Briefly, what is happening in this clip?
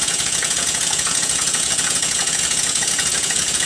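Two Stuart S50 single-cylinder horizontal model steam engines running on compressed air: a fast even beat of exhaust puffs under a strong hiss of escaping air.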